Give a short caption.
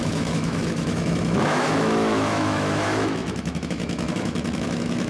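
Supercharged nitromethane-burning V8 engines of Top Fuel Funny Cars running with the bodies raised, warming up before a run.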